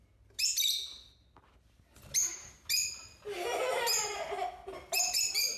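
Small parrot giving shrill, sharp chirps in short bursts: a quick pair about half a second in, two more a couple of seconds later, and a fast run of three or four near the end. A lower, wavering voice-like sound fills the middle.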